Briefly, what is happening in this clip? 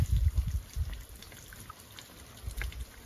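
Water running from a pipe into a concrete basin, trickling and dripping.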